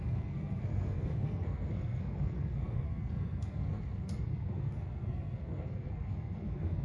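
MBTA Red Line subway car running at speed, heard from inside the car: a steady, loud low rumble of wheels on rail, with a couple of brief high clicks about halfway through.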